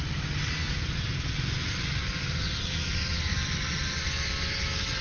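FPV quadcopter's motors and propellers whining, getting a little louder and wavering up and down in pitch as it comes in low and close, over a steady low rumble.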